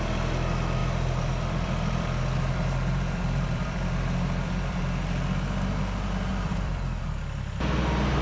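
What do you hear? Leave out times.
Compact diesel tractor running steadily as it back-drags loose soil with its lowered front loader bucket.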